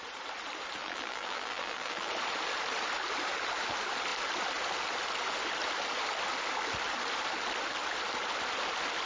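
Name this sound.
running water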